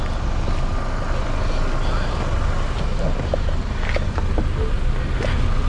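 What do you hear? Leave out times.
Steady low outdoor background rumble with a few faint clicks.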